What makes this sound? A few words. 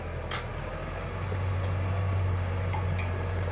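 tractor engine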